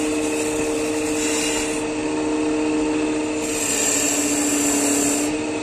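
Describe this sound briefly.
Wood lathe motor humming steadily while a turning chisel cuts the spinning wood, with a scraping hiss that swells and eases as the tool is worked.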